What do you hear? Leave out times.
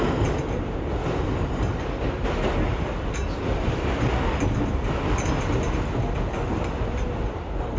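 Inside a moving R62A subway car: the steady rumble of steel wheels running on the rails, with occasional clacks as the wheels cross rail joints.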